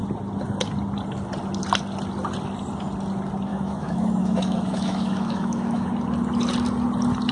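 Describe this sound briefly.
Shallow river water sloshing and splashing as a pit bull wades and tugs at a floating log, with scattered sharp splashes.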